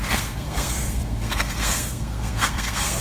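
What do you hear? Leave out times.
Knife slicing through a block of kinetic sand on a wooden board.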